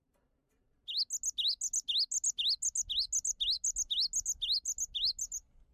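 Cinereous tit (gelatik batu) singing loudly about a second in. It repeats one phrase, a rising whistle followed by two higher notes, about twice a second, nine times over some four seconds.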